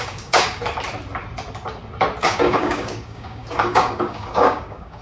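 Clear plastic action-figure packaging crinkling and rustling in irregular bursts as it is handled.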